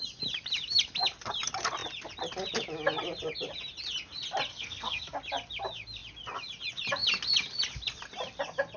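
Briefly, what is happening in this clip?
Chickens calling in a rapid, near-continuous series of short, high calls, the excited sound of hens squabbling over a small snake they are trying to eat.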